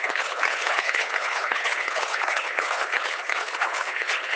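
A roomful of people applauding, many hands clapping at a steady level.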